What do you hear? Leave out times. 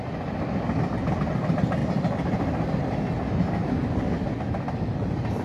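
A CSX train of empty military flatcars rolling past, with a continuous rumble of steel wheels on rail and repeated clicks as the wheels cross rail joints.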